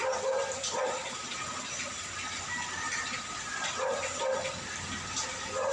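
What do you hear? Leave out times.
Puppy giving short, faint yelps, about nine of them spread through the stretch, some coming in quick pairs.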